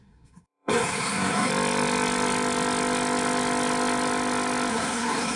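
Cordless drill/driver running at steady speed as it drives a screw into the wooden board of a raised garden bed: a loud, even motor whine that starts suddenly about a second in.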